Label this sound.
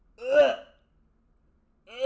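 man's voice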